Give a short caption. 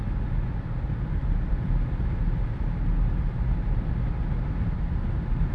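Jeep Wrangler driving with the windows down: steady wind buffeting and road noise over a deep, low rumble.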